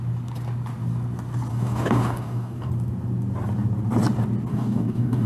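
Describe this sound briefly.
Cardboard shipping box being opened by hand.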